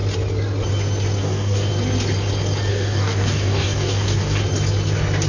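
Garlic being grated and scraped on a plastic hand grater over a wooden chopping board: light scratchy scraping and small clicks, over a steady low hum.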